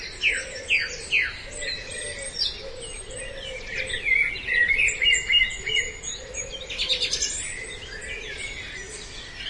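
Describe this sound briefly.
Birds chirping and singing, with rapid trills and quick repeated sweeping notes.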